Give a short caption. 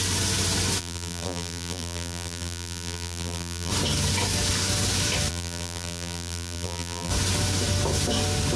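Chopped onion and garlic sizzling in hot oil in a pot on a gas stove while being sautéed, stirred with a spoon that scrapes and knocks against the pot a few times.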